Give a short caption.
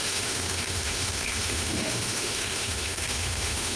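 Batter-coated onion rings (pakoda) deep-frying in hot oil in a pan: a steady crackling sizzle.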